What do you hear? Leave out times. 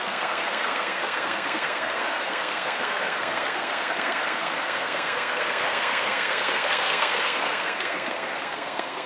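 Shallow rocky creek flowing: a steady rush of running water over stones.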